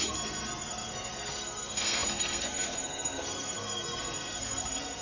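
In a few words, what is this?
ringing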